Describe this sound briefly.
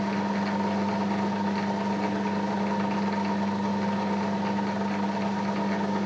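Centre lathe running under power while cutting a thread, a steady mechanical whine.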